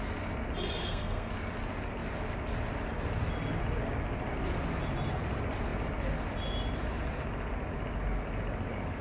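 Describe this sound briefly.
Gravity-feed spray gun spraying 2K primer in short trigger pulls: quick bursts of compressed-air hiss, about half a dozen at a time in four runs, with pauses between. A steady low rumble sits underneath.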